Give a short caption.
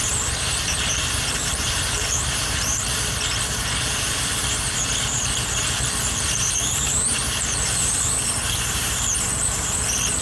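Hot air rework gun blowing steadily on a circuit board: a constant airy hiss with a high, wavering whistle, heating a surface-mount IC to melt its solder for removal.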